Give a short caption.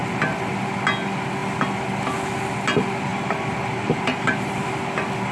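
Wooden spoon stirring bubbling butter and flour in a saucepan, with sharp irregular taps as it knocks against the pot, over a steady sizzle and a constant hum.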